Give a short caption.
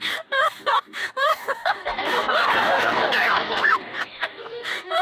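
Several people laughing and snickering in short bursts.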